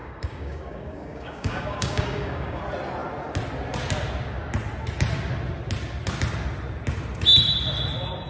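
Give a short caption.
Volleyball rally in a gymnasium.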